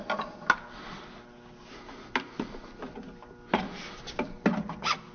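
A handful of sharp, separate metal clicks and knocks from a piston in a ring compressor and its connecting rod on guide studs as they are worked into a Detroit Diesel 60 Series cylinder bore.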